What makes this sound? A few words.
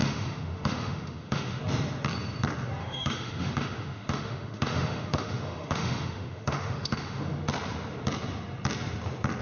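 basketball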